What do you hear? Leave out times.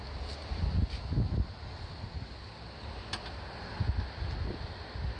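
Wind buffeting the microphone in uneven low gusts.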